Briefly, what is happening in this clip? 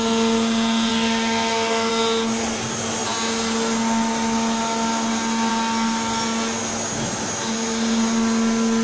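CNC router spindle running steadily as it cuts grooves into a wood panel, with the dust extraction running. It is a constant machine whine with a hissing noise over it, and one of the whine's notes drops out briefly a few times.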